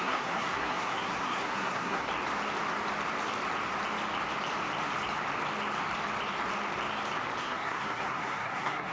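A large audience applauding steadily, easing off a little near the end.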